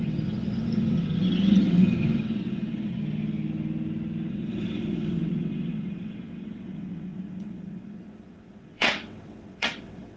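A low, steady drone that fades out, then two sharp knocks less than a second apart.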